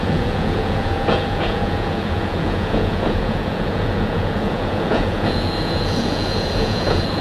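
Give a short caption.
Running sound inside a KiHa 40 diesel railcar as it pulls into a station: steady rumble of the diesel and the wheels on the rails.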